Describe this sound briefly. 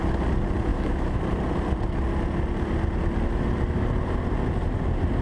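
Racing kart engine at speed heard from the kart itself, its note climbing slowly along each straight and dropping back when the driver lifts for the corners, several times over, with a heavy low rumble of wind and vibration on the microphone.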